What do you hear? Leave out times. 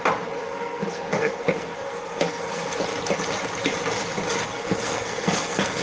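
Wooden spoon stirring shrimp paste in a stainless steel pan, knocking and scraping against the metal with short irregular clicks over a steady sizzle of the paste frying in oil.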